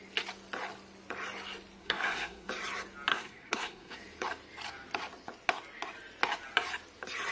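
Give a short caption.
Spatula stirring boiled sago pearls in ghee in a non-stick kadai.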